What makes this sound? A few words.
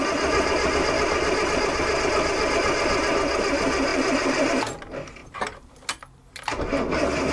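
starter motor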